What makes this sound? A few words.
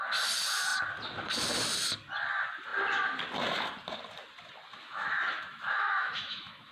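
francolin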